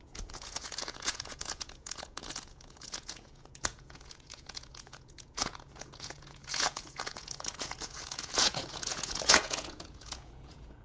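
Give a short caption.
Trading-card pack wrapper crinkling and tearing as a pack of 2017 Chronicles baseball cards is opened and the cards are pulled out.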